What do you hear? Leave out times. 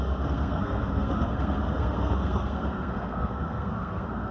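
Motor yacht's engine running steadily at low manoeuvring speed, a deep drone heard from inside the helm cabin.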